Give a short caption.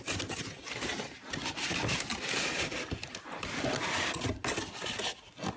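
Cardboard box and its inner cardboard inserts rustling, scraping and flexing as hands rummage through the packaging.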